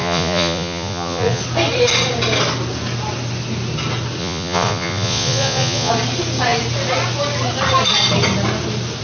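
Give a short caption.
Restaurant dining-room clatter: dishes and cutlery clinking and knocking at irregular moments, over a steady low hum.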